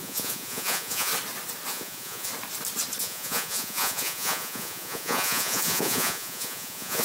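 Chihuahua humping a pillow: faint, irregular rustling and scuffing of fabric, with brief flurries about two thirds of the way through.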